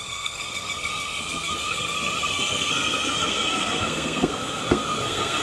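Class 450 Desiro electric multiple unit pulling away, its traction inverters giving a whine of several steady tones that slowly grow louder. From about four seconds in, its wheels start clicking over rail joints.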